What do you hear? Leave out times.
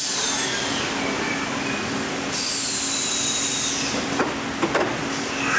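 Four CNC router spindles of a C.R. Onsrud E-Series machining center going through an automatic tool change. There are repeated hissing blasts of compressed air, and falling whines as the spindles slow down, over a steady machine hum.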